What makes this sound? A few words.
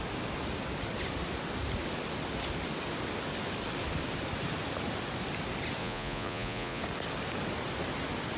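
fumarole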